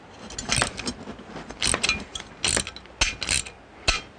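A wrench working a tight gas burner orifice loose from a Dometic RV furnace's burner assembly: a series of about six short, sharp strokes, some with a brief squeak, as the stuck orifice threads turn.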